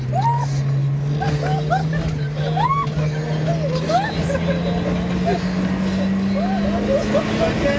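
Off-road vehicle's engine running hard through the sand, its pitch climbing slowly and steadily as it drives up a dune, with short voice-like whoops and calls over it.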